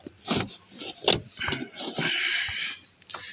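Rubber car floor mat being handled and laid into the footwell: soft rustles and bumps, one sharp click about a second in, then two stretches of scraping as the mat is pushed into place.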